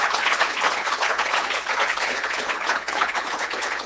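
An audience applauding, many hands clapping at once in a dense, even patter.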